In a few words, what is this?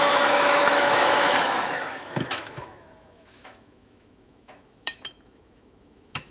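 heat gun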